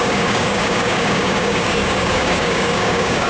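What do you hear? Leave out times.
Steady cockpit hum of an Airbus A300-600 running on its APU, with air-conditioning airflow, before either engine is started. Faint voices come and go over the hum.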